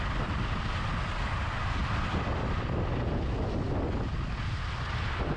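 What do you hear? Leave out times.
Wind rushing over the microphone of a camera carried by a skier moving fast downhill, with the steady hiss of skis carving over groomed snow.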